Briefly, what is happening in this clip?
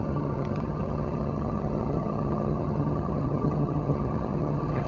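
Ford L8000 dump truck's Cummins 8.3-litre turbo diesel six running steadily.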